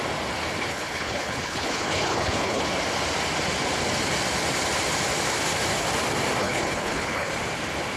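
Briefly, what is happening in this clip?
Small ocean waves breaking and washing up a flat sandy beach.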